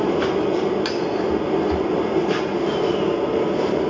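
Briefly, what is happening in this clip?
12-ton Coal Ironworks electric-hydraulic forging press running with a steady hum while it presses a texture into a hot round steel bar between texture dies.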